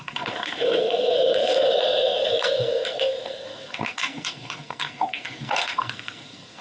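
Steam iron pressing a seam on knit fabric: a faint steady hum for about three seconds from about half a second in, then scattered light clicks and taps as the iron and hands move over the fabric.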